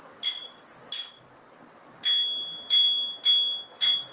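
Small handlebar bell for a child's kick scooter rung by hand six times: two single dings, then four quicker ones whose ringing runs on between strikes.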